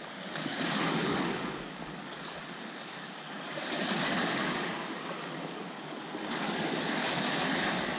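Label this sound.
waves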